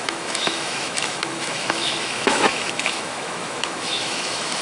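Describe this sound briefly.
Camera and tin-box handling noise: scattered sharp clicks and light taps at irregular intervals over a faint steady hiss, with faint short whirrs between them.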